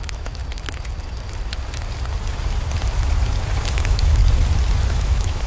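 Campfire burning: scattered crackles and pops of burning wood over a low rumble that swells and grows louder past the middle.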